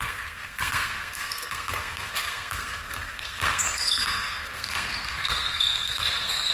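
Basketball thudding on a wooden gym floor at irregular intervals, with short high-pitched squeaks of sneakers on the court in the second half, in a large echoing sports hall.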